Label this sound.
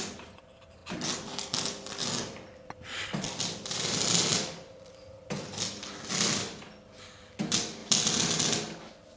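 MIG welder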